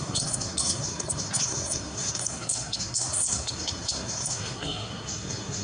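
A run of very high-pitched animal squeaks, each rising and falling in pitch, about two a second, stopping about four and a half seconds in, over a steady low hum.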